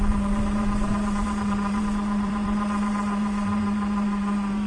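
Electric sander running steadily with a constant hum while its spinning sanding disc grinds the epoxy-coated magnet rotor of a BLDC submersible pump motor down to size. The aim is a rotor that clears the stator. The hum's pitch sags slightly near the end.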